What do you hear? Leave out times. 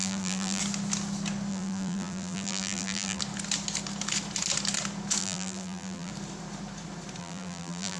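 Soft plastic baby-wipes packet crinkling and crackling in a run of short crackles as it is picked up and turned over in the hands, over a steady low hum.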